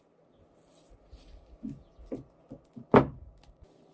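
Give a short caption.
A few light knocks.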